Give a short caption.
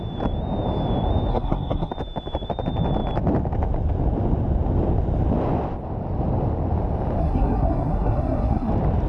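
Wind rushing over the camera microphone under an open parachute canopy.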